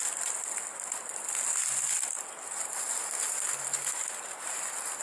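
Dry reed stalks of a common crane's nest rustling and crackling as the crane pokes at its eggs with its bill and shifts its feet on the nest, loudest just at the start and again about one and a half seconds in.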